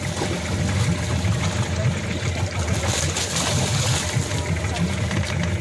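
Seawater splashing and churning around a wire fish trap as it is hauled up against the side of a boat, with one sharper splash about two and a half seconds in, over the steady low hum of a boat engine.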